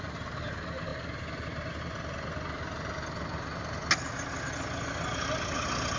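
Farm tractor's diesel engine running steadily under heavy load as it pulls a stuck, loaded trailer, with a single sharp click about three and a half seconds in.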